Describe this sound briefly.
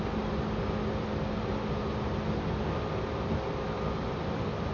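Tobu 6050 series electric train running at steady speed, heard inside the motor car: rumble of wheels on rail under a steady whine from the TM-63B traction motors and gears.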